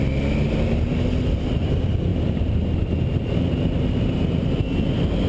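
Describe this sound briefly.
Triumph Tiger 800 XC's three-cylinder engine running on the move, its note repeatedly climbing and falling as the rider works the throttle through the bends, over a steady low wind rumble on the microphone.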